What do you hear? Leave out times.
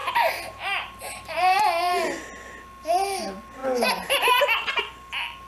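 An infant laughing in repeated bursts, with an adult laughing along at a lower pitch. A faint steady high tone runs underneath.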